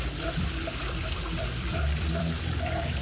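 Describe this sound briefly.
Steady pouring and splashing of water into a backyard swimming pool from its water feature.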